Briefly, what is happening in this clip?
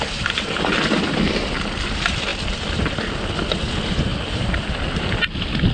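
Mountain bike rolling down a wet, rocky dirt trail: the tyres run over loose stones and the bike rattles over bumps as wind rushes over the microphone.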